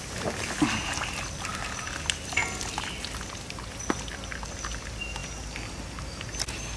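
Hot water pouring and dripping off a boiled cow stomach as it is lifted out of a wok, with scattered small clicks.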